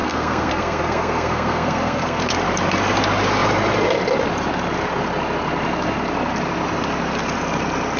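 Engine and road noise heard from inside the cab of a slow-moving vehicle. The engine's low hum drops away about three and a half seconds in as it slows, and a brief squeak comes at about the same moment.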